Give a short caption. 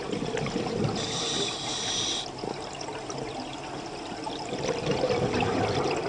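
Scuba diver's regulator breathing heard underwater.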